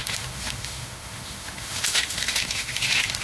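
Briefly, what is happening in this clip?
Plastic parts bags crinkling and rustling as they are handled, with scattered sharp clicks and taps.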